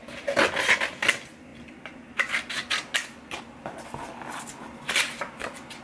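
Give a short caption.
Scissors snipping through printed paper, in several short runs of quick cuts with pauses between them.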